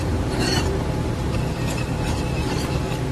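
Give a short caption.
Metal balloon whisk stirring a dry flour mixture in a glass bowl: faint rubbing and scraping, with a few sharp clinks of the wires against the glass.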